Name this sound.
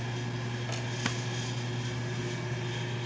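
machine hum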